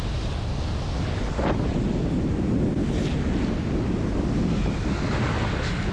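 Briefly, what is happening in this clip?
Strong wind buffeting the microphone: a loud, steady low rumble, with a couple of brief crackles.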